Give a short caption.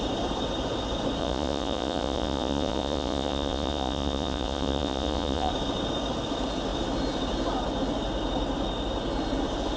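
Eurocopter EC120 helicopter's turbine and rotor running on the ground, a steady hum with a constant high whine, heard from inside the cockpit.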